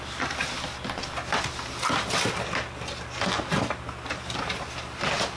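A cardboard collector box and its clear plastic packaging being handled and opened by hand: irregular clicks, taps and scraping.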